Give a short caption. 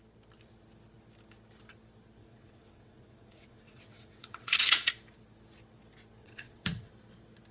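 Taurus G2C 9mm pistol being handled.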